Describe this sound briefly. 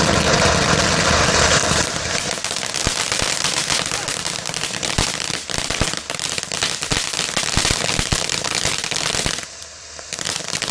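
Consumer fountain fireworks spraying sparks with a steady rushing hiss.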